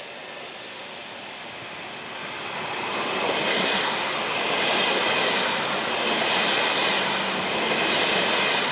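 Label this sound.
train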